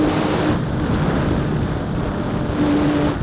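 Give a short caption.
A radio-controlled model motor glider's motor and propeller running in flight, heard from on board with wind rushing over the microphone.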